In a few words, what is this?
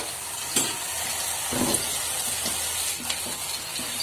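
water tap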